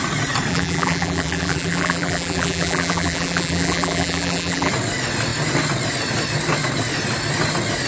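Steady mechanical running noise with a low hum, even and unbroken throughout.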